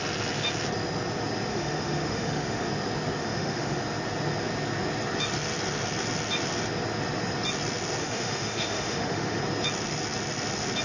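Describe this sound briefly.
Fractional CO2 laser resurfacing machine at work on the skin: a steady running noise.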